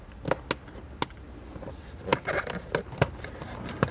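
Plastic interior trim and push-clips of a Honda Civic being pried and popped loose, giving sharp separate clicks and snaps: a few single clicks in the first second and a half, then a quick cluster about two and a half seconds in and another click after that.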